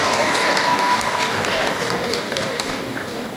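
Audience clapping and calling out, scattered sharp claps over a hall-wide murmur of voices, dying away toward the end.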